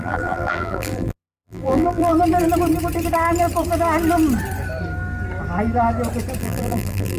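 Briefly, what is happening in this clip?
Voices calling out in long, drawn-out, chant-like phrases over a steady low hum.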